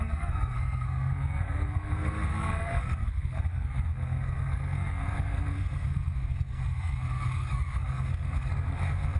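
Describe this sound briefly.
2005 Porsche 997 Carrera 2's 3.6-litre flat-six engine heard from inside the cabin, driven hard on a race track.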